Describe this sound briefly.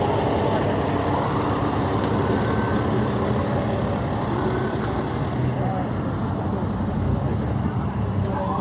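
Steady low hum of idling vehicle engines, fire trucks among them, with scattered voices of people talking in the background.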